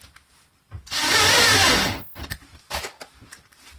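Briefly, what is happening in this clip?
Wooden panel scraping and rubbing as it is slid along the cabinet's grooves, with small knocks in between.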